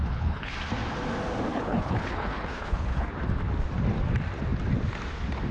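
Ice hockey skates carving and scraping on the ice in surges, under a steady rush of wind over the GoPro's microphone.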